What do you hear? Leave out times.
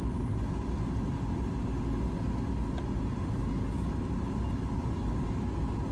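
Cabin noise inside a Boeing 737 MAX 8 on final approach: a loud, steady rumble of airflow and engines.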